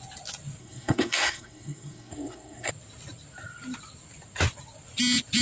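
Plastic top case of an Asus X541U laptop being lowered and pressed onto its base: a quick cluster of clicks and knocks about a second in, a couple of single taps later, then two short buzzing sounds near the end.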